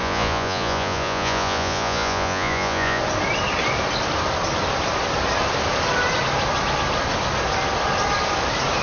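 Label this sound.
ambience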